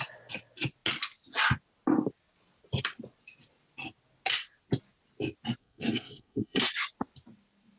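Craft knife cutting a paper stencil on a cutting mat: short, irregular scratches and clicks as the blade draws through the paper, with a few louder strokes about two seconds in, around the middle and near the end.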